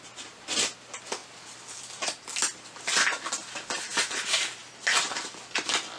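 X-Acto hobby knife slitting the tape and cardboard of a shipping box, with hands scraping and rustling the cardboard: a string of short, irregular scratchy strokes.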